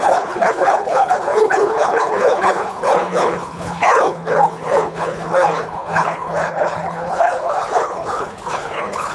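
Many kennelled dogs barking over one another in a continuous din, with no pause.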